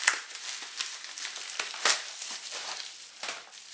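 Plastic padded mailer and bubble wrap crinkling in the hands as a parcel is opened. Irregular crackles, the sharpest about a third of a second in and about two seconds in.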